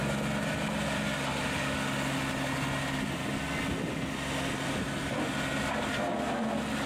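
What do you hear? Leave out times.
Kubota B2410 compact tractor's three-cylinder diesel engine running steadily as the tractor drives across gravel.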